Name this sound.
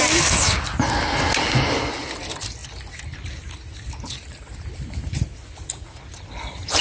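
voices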